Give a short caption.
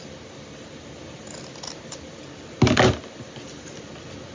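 Small scissors snipping fabric a few times in short clicks.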